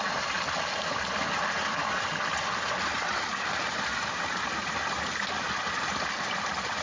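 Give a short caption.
Steady, soft outdoor background hiss with no distinct calls or knocks.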